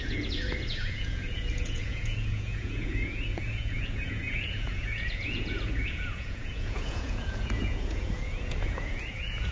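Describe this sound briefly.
Dawn chorus of songbirds, many short chirps and songs overlapping without a break, over a faint steady low rumble of background noise.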